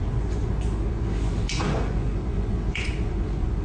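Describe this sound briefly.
Portable blender bottle being handled and tried: about seven sharp plastic clicks at uneven intervals, and no motor running. The blender fails to start.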